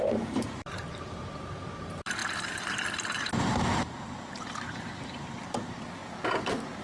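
Coffee being brewed and poured: hot coffee streaming and splashing, with a louder hissing stretch about two and a half seconds in and a few short sharp knocks near the end.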